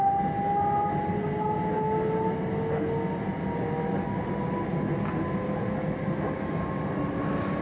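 Inside a c2c Class 357 electric multiple unit under way: steady rumble of the wheels on the track, with the electric traction motors' whine climbing slowly in pitch as the train picks up speed, then levelling off.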